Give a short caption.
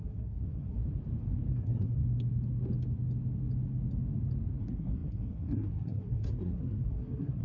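Car being driven: a steady low road and engine rumble, with a low drone that comes and goes in stretches and occasional light knocks.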